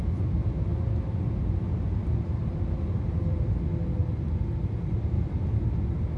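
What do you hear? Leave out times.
Steady cabin rumble inside a Boeing 777-300ER on final approach, heard from a window seat over the wing: its GE90 engines running and the rush of air over the extended flaps, with a faint steady whine above.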